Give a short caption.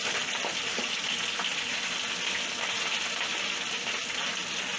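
Fresh spinach sizzling in hot olive oil in a frying pan as it wilts: a steady hiss with scattered small pops and crackles.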